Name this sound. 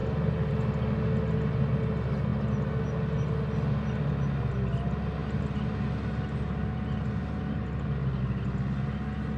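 tractor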